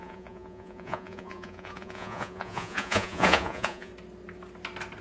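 Paper bag of flour tortilla mix crinkling and rustling as it is handled and set down on a countertop, with scattered light clicks. The rustling is loudest about three and a half seconds in.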